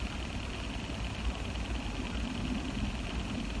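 Beer running from a keg tap into a pint glass: a faint, steady flow with no distinct events.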